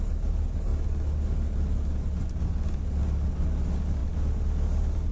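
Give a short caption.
MAZ-206 city bus heard from inside while riding: a loud, steady deep engine and road rumble.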